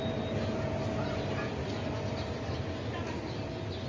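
Street traffic noise: a steady low rumble of vehicles, with a faint steady whine running through it.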